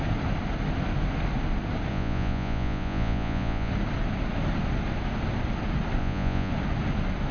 日本, 北海道斜里郡清里町 - さくらの滝２
Sakura no Taki. Water is going down constantly.
Here is the place to see the scenery.Are prohibited, such as fishing.
In addition, in the vicinity may also bear-infested.